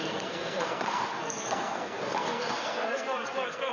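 Small rubber handball being struck by hand and rebounding off the wall and floor during a one-wall handball rally: several sharp smacks spread through the few seconds, over men's voices talking.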